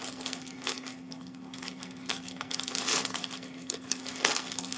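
Clear plastic packaging bag crinkling and crackling as it is handled, in irregular bursts that are louder about a second in, around three seconds in and near the end, over a faint steady hum.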